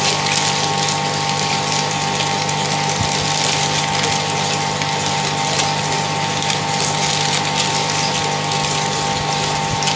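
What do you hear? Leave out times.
Aquarium filter pump running with a steady hum, over the constant splash and trickle of water into the tank.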